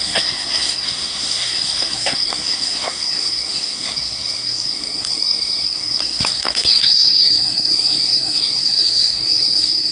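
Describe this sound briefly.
Steady high-pitched trilling of crickets and other field insects.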